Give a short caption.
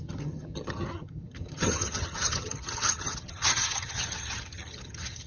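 Plastic packaging of a boxed figure crinkling and rustling in several bursts as it is handled and turned, with a few sharp clicks, and quieter gaps between.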